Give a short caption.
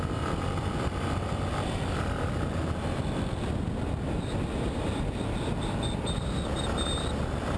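Yamaha XTZ 250 Lander's single-cylinder engine running on the move, with wind and road noise on the helmet camera.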